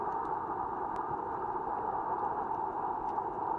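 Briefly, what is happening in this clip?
Steady, muffled underwater noise picked up by a camera in a waterproof housing in shallow water, with a few soft swells and scattered faint clicks.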